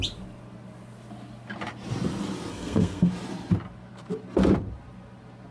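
A wooden drawer being slid open and handled, with a soft scraping slide about one and a half seconds in, a few light knocks, and one sharp knock near the end.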